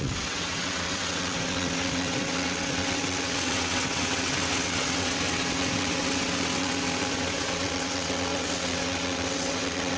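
2005 Mitsubishi Pajero running at the open engine bay: a steady fan-like rush with a steady hum that sets in just under half a second in. The engine is being run to check that the new thermostat has cured its overheating.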